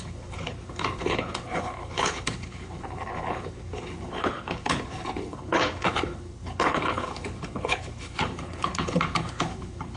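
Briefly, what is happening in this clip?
Screwdriver prying plastic control knobs off a radio's shafts: irregular clicks, taps and short scrapes of plastic and metal, over a steady low hum.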